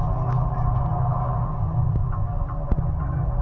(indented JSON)
{
  "title": "Brooklyn Bridge, New York, Low Cables",
  "latitude": "40.71",
  "longitude": "-74.00",
  "timezone": "GMT+1"
}